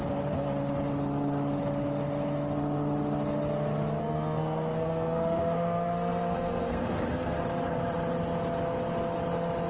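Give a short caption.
On-board motorcycle engine running at a steady cruise under wind noise.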